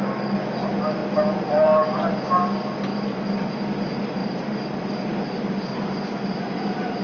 Marina Göcek, Turkey - 912 Muezzin call to prayer (evening)
Recording of a morning prayer call made from a boat.
AB stereo recording (17cm) made with Sennheiser MKH 8020 on Sound Devices MixPre-6 II.
Ege Bölgesi, Türkiye, 18 September 2022, ~05:00